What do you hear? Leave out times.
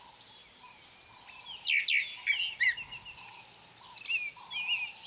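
Groundscraper thrush singing.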